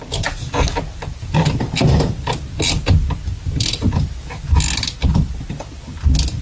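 Irregular small clicks and knocks of a hand tool and plastic as the steering-wheel airbag module's retaining bolts are driven back in from behind the wheel, with the loudest knock about two seconds in and a brief scraping rustle near the fifth second.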